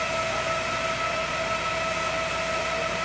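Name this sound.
machinery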